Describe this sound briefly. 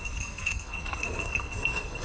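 A small bell jingling continuously and unevenly, the kind worn by a hunting dog moving through the grass, with footsteps on the trail.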